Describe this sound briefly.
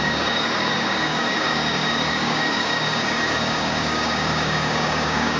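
First Great Western Networker Turbo diesel multiple unit running past, its underfloor diesel engines giving a steady drone with a high whine on top, along with wheel and track noise.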